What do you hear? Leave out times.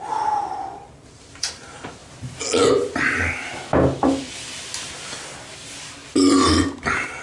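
A man belching repeatedly after gulping carbonated malt liquor.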